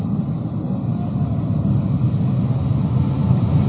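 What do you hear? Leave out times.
Two diesel-electric locomotives running coupled in tandem approach and pass: a steady engine rumble grows louder.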